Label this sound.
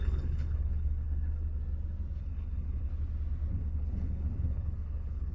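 car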